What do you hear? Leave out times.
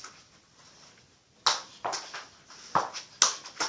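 A football juggled with bare feet and knees: a string of about ten sharp taps as the ball is struck, irregularly spaced.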